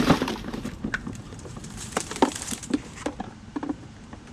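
Handling noise: a rustle at the start, then a scattered run of light clicks and knocks, thinning out near the end, as the camera is set down on the ground and hard plastic gear beside it is handled.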